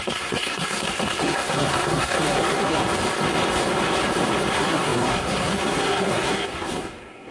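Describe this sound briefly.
Agricultural rain gun sprinkler whose water jet comes and goes.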